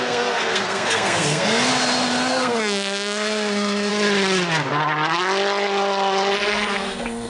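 Hyundai i20 Coupe WRC rally car's turbocharged 1.6-litre four-cylinder engine running at high revs. The pitch drops sharply about one and a half seconds in and again about four and a half seconds in, then climbs back each time as the revs fall and build between gears and corners.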